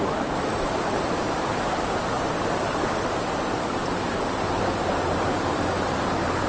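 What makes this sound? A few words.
river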